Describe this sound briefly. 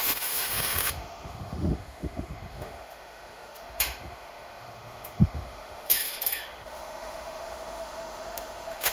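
Stick-welding arc from a small portable inverter welder burning a 6013 rod at about 110 amps, crackling and sizzling.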